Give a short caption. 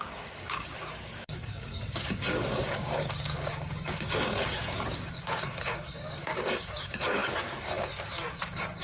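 A metal spoon stirring and scraping through braised fish and boiled eggs in an aluminium pot.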